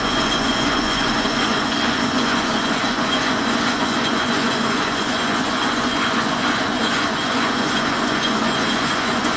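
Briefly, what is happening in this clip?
Metal lathe turning a steel bar, the cutting tool taking a steady cut: a continuous grinding, hissing cut over the machine's running noise, with a thin high whine held throughout.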